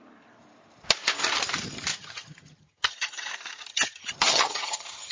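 A scanner dropped from a height smashing on hard ground and breaking apart: four sharp crashes, each followed by fragments clattering and skittering.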